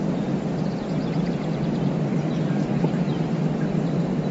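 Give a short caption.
Steady, quiet outdoor background rush with faint, scattered short high chirps.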